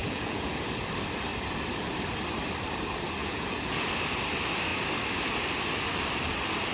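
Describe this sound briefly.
Ocean surf breaking and washing through the shallows: a steady rush of waves that swells and eases slowly.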